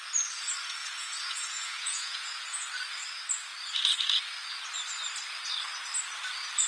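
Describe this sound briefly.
Many short, high calls from a flock of Japanese white-eyes and long-tailed tits bathing together in a shallow rock pool.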